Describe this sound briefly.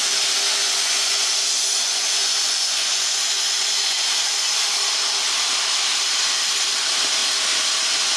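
Airbus A340-600's four Rolls-Royce Trent 500 turbofans running as the airliner rolls out along the runway after touchdown.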